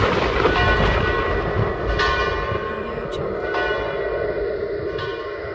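A deep bell tolling about every one and a half seconds, each stroke ringing on over a low rumbling drone, as part of a soundtrack that fades out near the end.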